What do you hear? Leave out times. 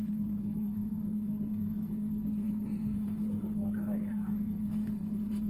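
Evinrude 150 outboard motor idling: a steady low hum at an even level throughout.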